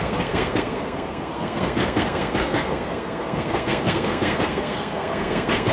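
SBB electric passenger train running past on the station tracks, a steady rumble with irregular wheel clicks over the rails.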